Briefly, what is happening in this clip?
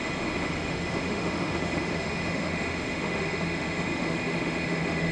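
Steady drone of a news helicopter's engine and rotor, heard from on board, with a constant high whine over it.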